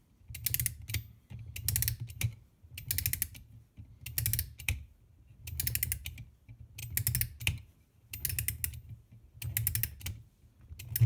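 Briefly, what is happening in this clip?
A 1930 Meccano clockwork motor being wound up with its key.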